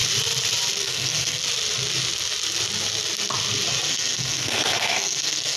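Chopped colocasia leaves and crushed coconut sizzling steadily in hot oil in an aluminium pot, with a brief louder clatter about four and a half seconds in.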